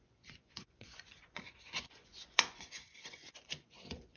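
Light clicks, taps and rubbing as a small picture frame and its backing board are handled and fitted together on a wooden tabletop, with one sharper click about two and a half seconds in.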